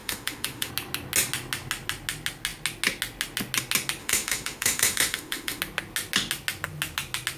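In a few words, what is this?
paintbrush tapping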